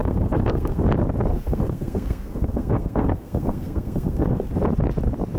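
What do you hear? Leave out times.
Strong Arctic wind battering the microphone in a snowstorm, a loud low rumble that surges and drops in irregular gusts.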